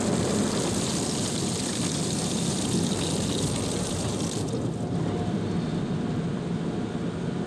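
Tunnel car wash heard from inside the car: a loud hiss of water spraying on the windshield over the steady rumble of the wash machinery. The hiss cuts off suddenly about four and a half seconds in, leaving the rumble.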